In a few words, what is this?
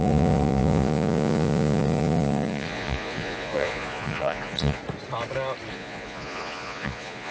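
outboard motor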